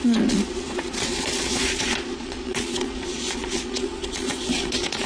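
A sheet of white paper being handled and folded: a run of light, crisp crackles and rustles. A brief, louder low sound comes just after the start, and a faint steady hum runs underneath.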